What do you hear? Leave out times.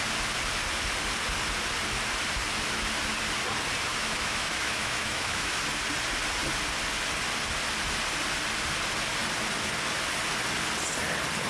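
Steady background hiss of room noise, with faint rustling of a paintbrush working oil paint on a canvas.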